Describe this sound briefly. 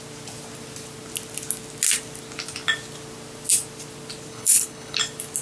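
Nuts tipped into sticky bread dough in a glass bowl and stirred in with a metal spoon.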